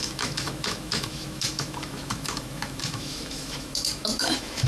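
Computer keyboard typing: an uneven run of key clicks as a short phrase is typed, over a low steady hum.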